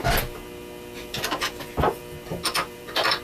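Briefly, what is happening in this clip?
Change gears and gear cover of a Grizzly mini lathe being handled by hand.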